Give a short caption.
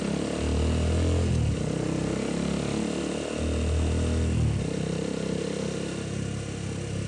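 Motorcycle engine running while riding, its pitch rising and falling with throttle and gear changes.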